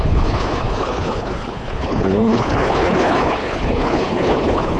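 Small waves breaking and washing steadily over a shallow rocky reef shelf.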